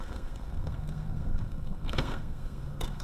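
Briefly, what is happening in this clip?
A few sharp clicks and clacks from the metal parts of a carpet stretcher as it is handled and set on the carpet, heard over a steady low hum.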